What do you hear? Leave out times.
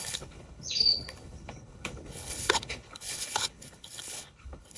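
A toothbrush brushing through a young hedgehog's spines.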